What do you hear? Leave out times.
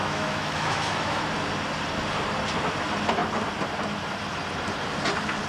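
Heavy diesel earthmoving machinery at work: the engines of a dump truck and a tracked loader running under load, a continuous mechanical din. A steady high whine runs through the first two-thirds.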